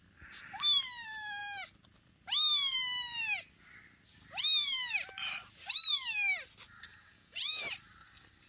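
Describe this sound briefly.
Young kitten mewing.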